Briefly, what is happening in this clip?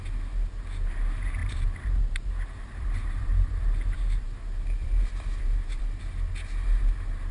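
Wind buffeting the microphone: a low, gusting rumble that swells and eases throughout.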